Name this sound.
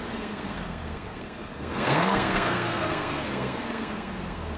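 car engine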